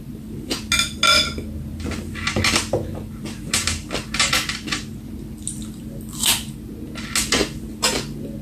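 Close-up eating sounds: irregular crunchy bites and chewing of raw cucumber, with small mouth clicks. There is one bright ringing clink about a second in, as wooden chopsticks are set down against a glass bowl.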